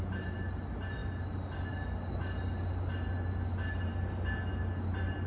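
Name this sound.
train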